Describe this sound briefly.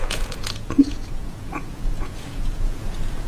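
Foil tube of hair dye crinkling as it is squeezed and pressed out in gloved hands over a glass bowl, with scattered clicks and crackles.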